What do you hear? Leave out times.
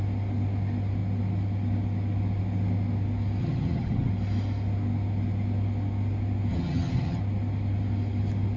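Steady low mechanical hum, like a fan or motor running.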